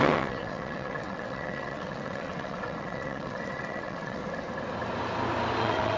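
A loud noise fades out in the first half second, leaving quiet outdoor ambience with faint steady high tones. From about five seconds in, the low steady hum of a KiHa 40 diesel railcar idling at the platform grows louder.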